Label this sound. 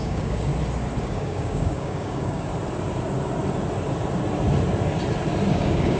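traffic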